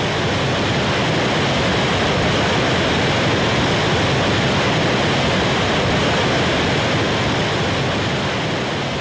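Rushing water of a waterfall, a steady even rush with no other sound that swells slightly and eases off near the end.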